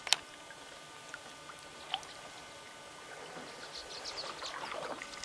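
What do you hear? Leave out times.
Canoe paddling: water dripping and trickling off the paddle in runs of quick high drops.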